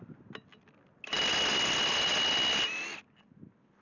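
Small Einhell cordless impact wrench hammering on a van's wheel nut for about a second and a half, starting just over a second in, with a steady high whine over the rapid impacts. It breaks the wheel nut loose.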